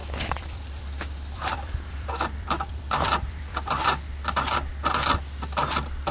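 Mamod model steam engine driving a paddle wheel: a run of short, irregular rough bursts, roughly two a second, starting about one and a half seconds in, over a steady low hum.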